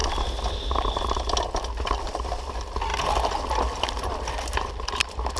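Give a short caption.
Mountain bike ridden fast over a rough, rutted dirt trail: a steady low rumble of wind on the microphone.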